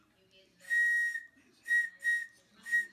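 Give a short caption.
A child's plastic toy whistle blown in a run of short blasts on one steady high pitch, with breath noise.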